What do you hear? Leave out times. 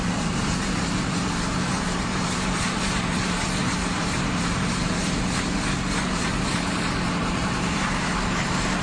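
Truck engine running steadily at constant speed, with a steady hiss of water spraying from a fire hose onto a smouldering hay bale.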